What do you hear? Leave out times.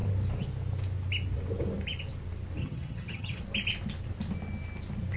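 Ducklings peeping: short rising chirps, about twenty of them at irregular intervals, over a low steady hum, with a few sharp clicks.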